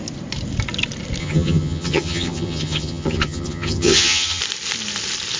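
Hot cooking oil with whole spices in an aluminium pot, crackling with scattered pops. About four seconds in, sliced onions are dropped in and the oil breaks into a loud, steady sizzle.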